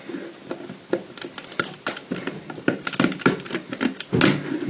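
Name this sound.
LEGO bricks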